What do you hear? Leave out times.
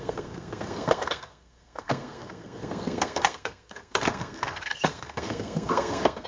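Skateboard wheels rolling on a wooden mini ramp, broken by many irregular sharp clacks and thuds as the board's tail and wheels hit the plywood and boards clatter down after bails.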